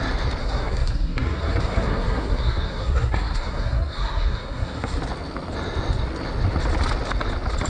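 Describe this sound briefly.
Mountain bike riding on a dirt trail, heard through an on-board action camera: wind buffeting the microphone, tyres rolling over dirt and the bike rattling.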